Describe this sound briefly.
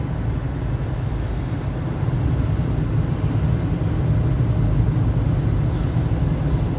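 A vehicle driving.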